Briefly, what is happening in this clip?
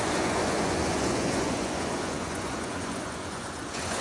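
Small waves washing up a sand and fine-gravel beach.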